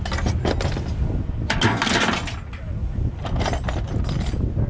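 Loose steel scrap parts clanking and clattering against each other as they are picked up and moved around a pickup truck bed, with the loudest clatter about two seconds in, over a low steady rumble.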